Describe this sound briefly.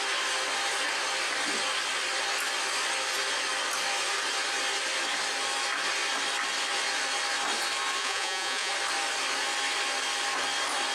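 A steady rushing noise like a running fan, with light scattered clicks and taps of a screwdriver against the TV's plastic back cover.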